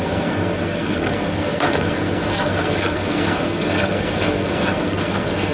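Metal spoon stirring and scraping a thick milk-powder and water mixture in a glass bowl, with one sharp clink of spoon on glass about one and a half seconds in. A steady low hum runs underneath.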